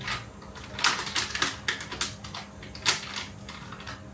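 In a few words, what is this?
plastic packet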